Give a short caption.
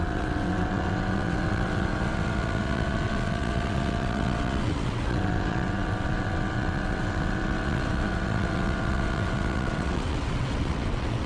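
2011 Ducati Monster 696's air-cooled L-twin engine and exhaust under acceleration, its note climbing steadily in each gear.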